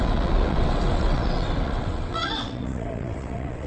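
A steady low rumble, then a gull calling once, a short harsh call, about halfway through.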